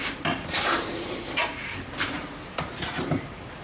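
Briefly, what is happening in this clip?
A metal knife scraping over a wooden cutting board in several short strokes, clearing spilled white couverture off the board.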